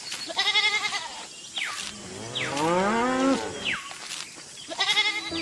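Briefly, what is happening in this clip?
Cows mooing.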